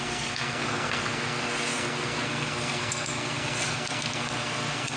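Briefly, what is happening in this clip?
Gerima SMA 40-P portable electric beveler milling steel plate: a steady motor hum with scattered sharp clicks.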